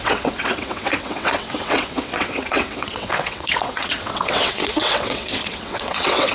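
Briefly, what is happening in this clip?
Biting into and chewing spicy mala-sauced chicken wings and drumsticks, close to the microphone, with irregular sharp crunches and chewing throughout.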